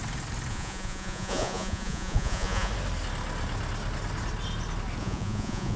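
Street traffic close by: a jeepney's engine running as it passes, with motorcycle tricycles going by and a steady low engine rumble throughout. A short burst of hissing noise comes about one and a half seconds in.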